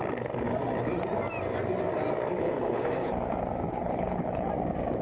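Bell 412 helicopter flying low overhead: its twin turboshaft engines and four-blade main rotor give a loud, steady chop and whine.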